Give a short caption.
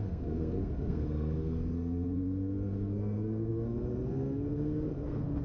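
Yamaha FZ6's 600cc inline-four engine heard from on the bike while riding, accelerating up through the gears: the pitch climbs in each gear and drops sharply at each upshift.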